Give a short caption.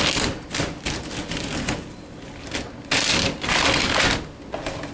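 Hands handling a sheet of dried seaweed on a plastic-wrapped bamboo rolling mat.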